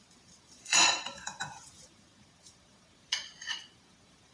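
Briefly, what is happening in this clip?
Metal spoon and glass bowl clinking against a ceramic bowl as mashed boiled potato is scraped out.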